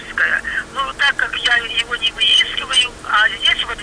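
A person talking over a telephone, the voice thin and narrow as through a phone line.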